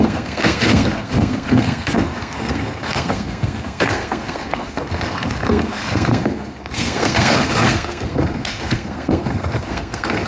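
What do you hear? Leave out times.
Cardboard shipping box being torn open by hand.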